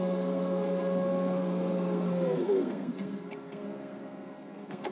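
SDLG motor grader's engine and drivetrain whining at a steady pitch, then winding down with a falling pitch about two and a half seconds in and settling into a quieter, lower hum. A few light clicks come near the end.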